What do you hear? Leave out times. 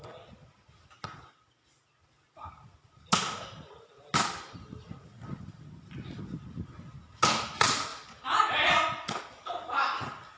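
A ball being kicked during play: a series of sharp thumps spaced irregularly through the stretch, with players' loud shouts and calls in between.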